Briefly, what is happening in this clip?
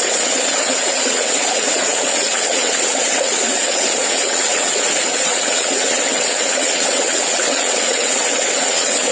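Small rocky forest stream trickling and splashing over stones into a pool: a steady rush of running water.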